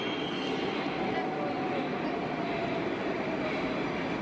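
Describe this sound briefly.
Moscow metro train moving along the platform in an underground station: a steady loud rumble of wheels and traction motors.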